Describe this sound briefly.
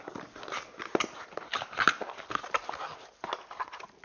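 Handling a cardboard box and a plastic bag of bolts and nuts: irregular rustling, scraping and small knocks, mixed with footsteps on a concrete floor.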